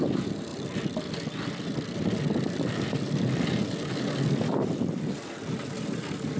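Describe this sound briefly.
Pedego electric trike being ridden on pavement: steady rolling and wind rush with a few short knocks.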